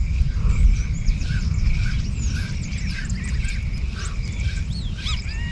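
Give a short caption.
Wild birds chirping and calling with many short, high whistled notes, over a steady low rumble.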